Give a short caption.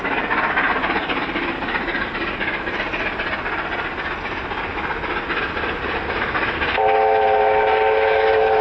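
Standard NSWGR five-chime steam locomotive whistles sounding over the steady noise of steam locomotives working a train.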